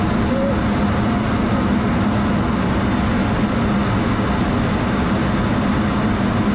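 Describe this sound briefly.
Steady engine and airflow noise inside a US fighter jet's cockpit in flight, an even rushing sound with a low hum underneath.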